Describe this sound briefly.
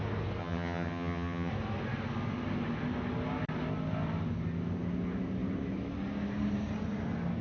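Dirt-track stock car engines running hard, several cars at once, their drone rising and falling in pitch as they pass.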